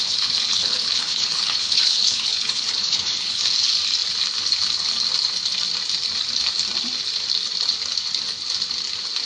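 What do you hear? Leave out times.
Tofu frying in hot oil in a pan: a steady sizzling hiss, with light clicks and scrapes of a spatula as the pieces are lifted out.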